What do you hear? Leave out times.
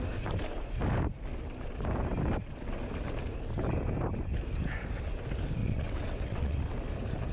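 Wind buffeting the camera microphone and the tyres of a downhill mountain bike rolling fast over a dirt trail, with many short knocks and rattles from the bike over bumps.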